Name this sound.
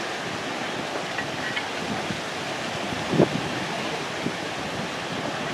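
baseball bat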